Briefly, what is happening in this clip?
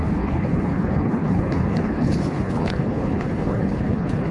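Airbus A320 cabin noise during climb-out after takeoff: the steady rumble of the jet engines and rushing air heard from inside the cabin.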